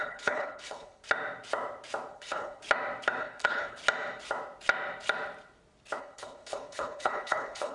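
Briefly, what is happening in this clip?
Red cabbage being finely shredded with a 230mm tsuchime gyuto chef's knife on an end-grain wooden cutting board.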